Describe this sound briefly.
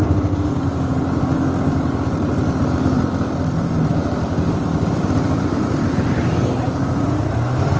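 Snowmobile engine running steadily, heard from the rider's seat, its pitch wavering up and down a little.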